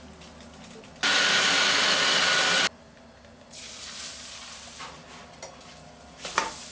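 Egg batter sizzling in a hot nonstick frying pan, a soft steady hiss, with a sharp clack about six and a half seconds in as a spatula flips the omelette. Earlier, a loud steady rushing noise runs for under two seconds and starts and stops abruptly.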